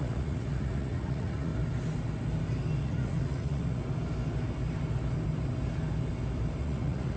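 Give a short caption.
Supermarket room tone: a steady low rumble.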